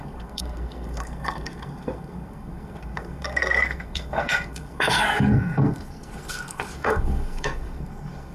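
Eating and drinking sounds at a table: liquid sounds from a plastic cola bottle being handled and drunk from, chewing, and light clicks of chopsticks against dishes. The loudest sounds come about four and a half to five and a half seconds in.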